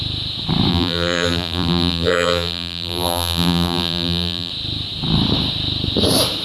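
British Shorthair cat purring close to the microphone, a low rumble that swells and fades with each breath, with a couple of brief louder noises about two seconds in and near the end.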